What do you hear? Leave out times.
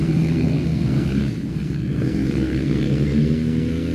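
A pack of racing quads, mostly 450s, running hard around a grass track. The engines rev up and back off continuously, their pitch climbing and dropping as the riders accelerate out of bends and shut off into them.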